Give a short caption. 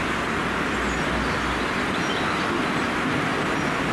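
Steady rushing of a river running high with a lot of water.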